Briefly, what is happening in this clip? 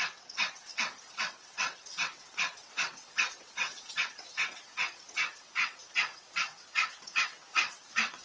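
Fire-breath (pranayama) breathing.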